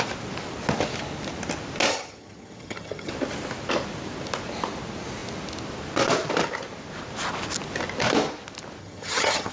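Handling of a VHS cassette in its cardboard sleeve: scattered clicks, knocks and rubbing of plastic and cardboard as the tape is slid out, with three sharp clicks standing out, spread across the stretch.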